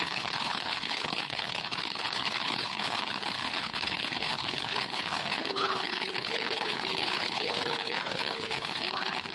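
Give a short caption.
Ground fountain fireworks spraying sparks: a steady hissing crackle thick with tiny pops.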